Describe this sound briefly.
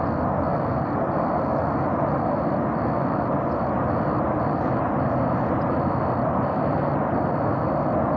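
Steady outdoor background roar with no distinct bird calls, unchanged throughout. A faint high-pitched tone flickers on and off above it.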